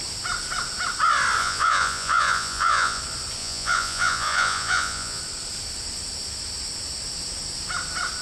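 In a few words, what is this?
crow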